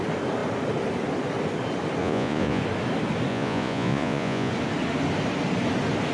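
Torrential rain mixed with hail pouring down in a violent thunderstorm, a loud, steady rush of noise with no let-up.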